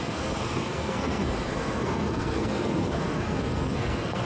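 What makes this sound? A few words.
traffic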